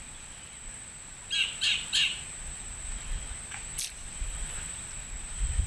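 A bird gives three short calls in quick succession about one and a half seconds in, over a steady high-pitched whine. There is some low rumbling near the end.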